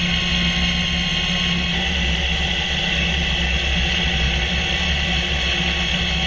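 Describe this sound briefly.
John Deere 1025R subcompact tractor's three-cylinder diesel engine running steadily under load, driving its 47-inch front-mount snowblower as it throws snow, with a steady high whine over the engine note.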